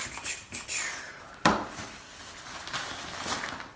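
Waterproof fabric utility panel being unfolded and shaken out: soft rustling of the material, with one sharp snap about one and a half seconds in.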